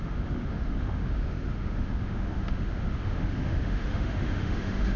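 Steady city street noise with a low rumble of traffic and some wind buffeting the microphone.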